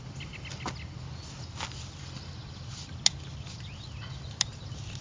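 Farrier's trimming tools working the underside of a Belgian draft horse's hoof: scattered sharp clicks, the loudest about two and a half seconds in and another a second and a half later, over a steady low hum.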